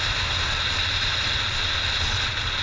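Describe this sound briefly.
Honda XR600's air-cooled single-cylinder four-stroke engine running steadily while riding, with wind rush. A steady high whine sits over it throughout.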